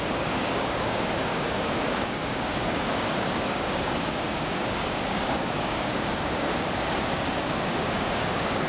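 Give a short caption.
River cascade rushing over granite rock, a loud, steady rush of water noise.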